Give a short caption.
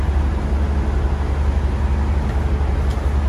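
Semi truck's diesel engine idling with a steady low rumble.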